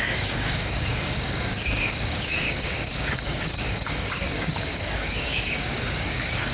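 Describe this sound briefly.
Crickets trilling steadily, a fast-pulsing high trill.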